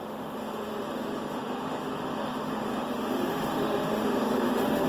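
Steady low hum over an even hiss, slowly growing louder: room tone with no distinct event.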